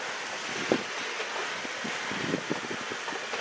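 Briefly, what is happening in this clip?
Toyota 4x4 driving slowly over a rough dirt trail: steady engine and tyre noise with wind buffeting the microphone, broken by thumps and rattles as the vehicle jolts over ruts.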